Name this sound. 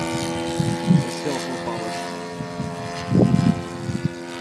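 model airplane engine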